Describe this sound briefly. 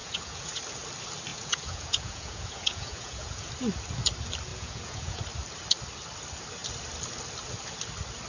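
Insects in the surrounding fields droning steadily at one high pitch, with scattered sharp clicks and smacks of someone eating rice by hand.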